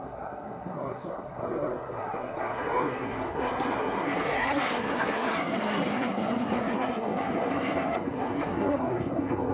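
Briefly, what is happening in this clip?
Mitsubishi F-2 fighter's single jet engine during a display pass.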